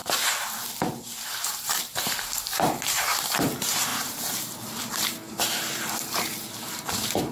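A gloved hand kneading minced chicken with breadcrumbs in a bowl: irregular soft squishes and glove rustling, with a few sharper taps, the loudest about two and a half and three and a half seconds in.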